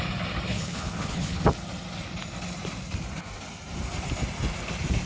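Steam traction engine running as it drives across the field, with wind rumbling on the microphone. A single sharp knock a little under one and a half seconds in.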